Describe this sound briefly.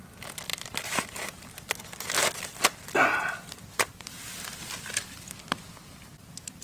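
Plastic food bag crinkling and rustling as it is cut and pulled open with scissors, over the scattered sharp pops of a crackling campfire.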